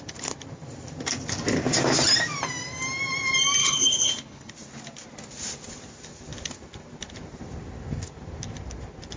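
A front door being unlatched and pulled open: clicks, a loud rush about one and a half seconds in, then a high squeak of nearly two seconds as the door swings, followed by light handling clicks.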